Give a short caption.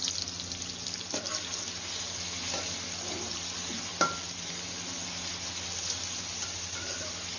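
Chopped onions sizzling steadily in hot cooking oil as they brown, stirred now and then with short sharp clinks against the pan.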